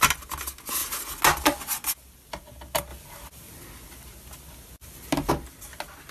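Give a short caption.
Black plastic cover of a Volvo RTI display unit being fitted into place and fastened with a small screwdriver: scattered clicks, knocks and rubbing of plastic on metal.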